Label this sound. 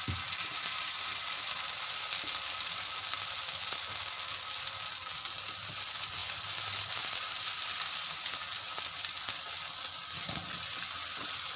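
frying dough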